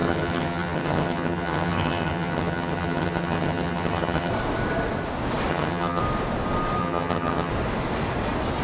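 Steady machinery noise of a truck chassis assembly line, with a few faint whines and light clicks over it.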